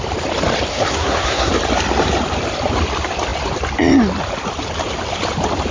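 Dogs wading and splashing through shallow sea water, a steady trickling slosh. About three and a half seconds in comes one short voice-like sound that falls in pitch.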